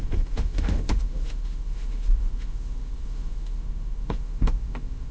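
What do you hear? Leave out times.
Steady low rumble of a car heard from inside the cabin, with scattered sharp clicks and knocks.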